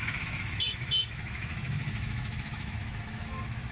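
A motor engine running steadily with a low rumble, with two short high beeps about half a second in.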